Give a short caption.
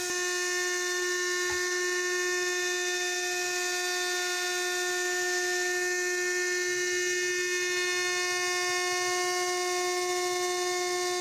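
Small electric motor of a homemade toy helicopter spinning its rotor, a steady even whine.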